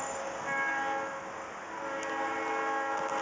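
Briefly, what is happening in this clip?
Freight locomotive's multi-chime air horn sounding for the grade crossing.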